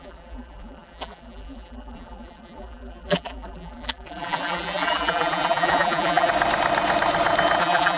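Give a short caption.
Singer 401A Slant-O-Matic sewing machine stitching fabric in two long steady runs, each speeding up as it starts. Between the runs come a few sharp clicks and knocks.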